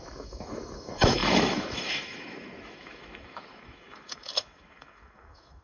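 A single 6mm Creedmoor rifle shot about a second in, its report echoing back across open country for about a second. About three seconds later come two sharp metallic clicks as the rifle's bolt is worked.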